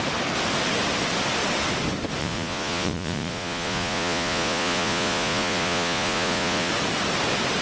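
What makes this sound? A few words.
waterfall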